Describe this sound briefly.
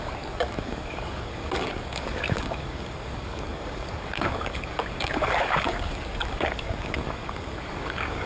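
Footsteps in rubber boots wading through water-filled ruts and mud, with soft splashes and squelches.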